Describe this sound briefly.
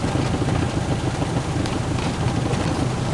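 Steady low hum of a small motor running, with a few sharp clicks and knocks scattered through it.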